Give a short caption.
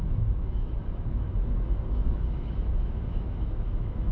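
Steady low rumble of a car driving along a road.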